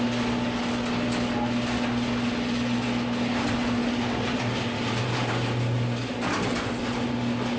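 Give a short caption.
Genie Pro screw-drive garage door opener (CM8600-XL/M) starting up and running steadily with a motor hum as it raises a 16x7 uninsulated sectional door.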